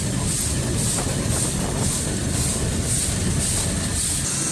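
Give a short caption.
Small 1925 steam shunting locomotive running, heard from inside its cab.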